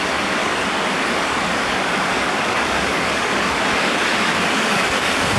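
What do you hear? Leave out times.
Steady outdoor wind, an even hiss with no voice.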